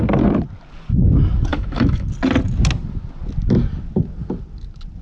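Irregular clicks, knocks and light clattering of fishing gear and fittings handled aboard a plastic kayak, with a few bursts of low rumble in the first couple of seconds.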